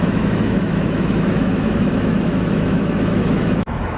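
Steady road and engine noise inside a moving car, a loud, even low rumble. Just under four seconds in it cuts off abruptly at an edit, and a slightly quieter rumble follows.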